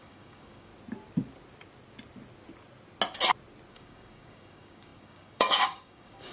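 Metal spoon clinking against dishes while sauce is spooned over a plate of rice: a couple of soft knocks, then brief sharp clinks about halfway through and again near the end.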